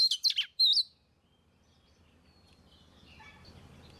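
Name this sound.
magpie-robin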